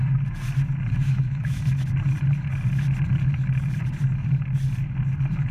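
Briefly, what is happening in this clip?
Wind buffeting the microphone of a camera riding on a moving bicycle: a loud, steady rumble, with frequent short rattling clicks from the bike over the path.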